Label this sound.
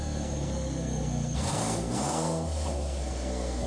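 car engine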